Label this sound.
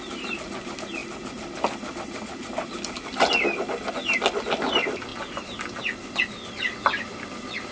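chickens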